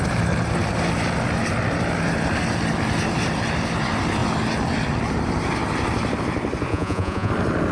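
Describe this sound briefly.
A formation of military helicopters flying past, their rotors beating steadily and loudly, with several overlapping engine tones that glide up and down as aircraft pass.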